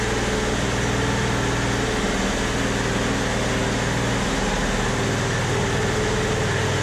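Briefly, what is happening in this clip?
Engine of a homemade tank running steadily as it moves, its note shifting up and down a few times.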